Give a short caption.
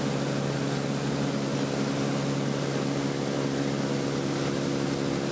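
Light aircraft's piston engine and propeller droning at a steady cruise, heard from the cabin.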